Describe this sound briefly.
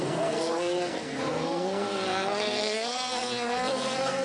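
Autocross buggy engines revving hard, their pitch rising and falling again and again, with more than one car running at once.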